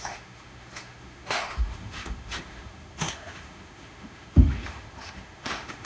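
Scattered light knocks and rustles of a child moving about on a hardwood floor with a plastic basket of plastic eggs, with one heavy low thump about four and a half seconds in.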